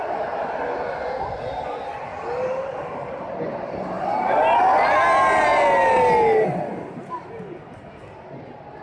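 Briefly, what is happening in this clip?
Large stadium crowd chattering.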